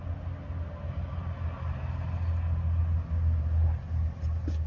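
A steady low rumbling hum that swells and dips a little in level, with a couple of faint clicks near the end.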